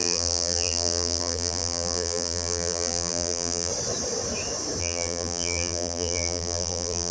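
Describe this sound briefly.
Evening chorus of crickets and cicadas, a continuous high buzz, over the low steady hum of a neighbour's air conditioner, with a few short chirps scattered through it.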